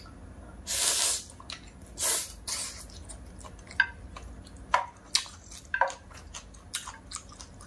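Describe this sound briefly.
Close-up eating sounds of dry instant noodles: chewing and wet mouth clicks, with scattered light clicks from wooden chopsticks and a wooden spoon.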